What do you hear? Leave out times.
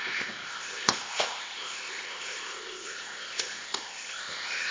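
Mountain bike drivetrain turned by hand in a workstand: the chain running over the chainring and through a Blackspire Stinger bottom-bracket chain guide, with a ratcheting whir.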